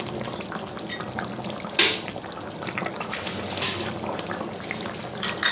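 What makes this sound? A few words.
simmering gravy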